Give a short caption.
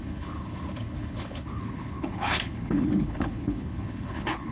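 Handling noise from a small circuit board and plastic mouse parts: scattered light clicks, taps and rubbing.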